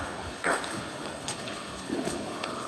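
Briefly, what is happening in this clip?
Plastic table tennis ball bouncing between points: about five short, sharp clicks.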